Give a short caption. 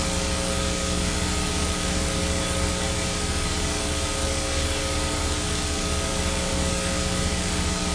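Steady electrical hum and hiss.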